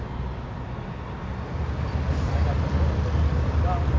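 Engine of a small passenger boat running as it approaches, a steady low rumble that grows louder about halfway through.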